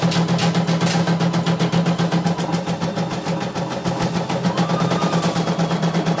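CNY E900 computerised embroidery machine stitching at a fairly fast speed: a steady motor hum with rapid, even needle clicking.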